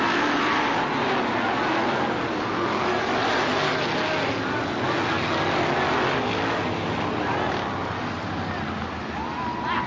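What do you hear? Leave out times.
A field of dirt-track modified race cars running at racing speed, their V8 engines revving up and down in rising and falling whines as they come past, with a steady roar throughout.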